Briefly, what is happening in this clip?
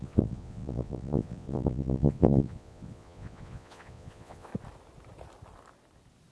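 Footsteps on a dirt trail, walking downhill.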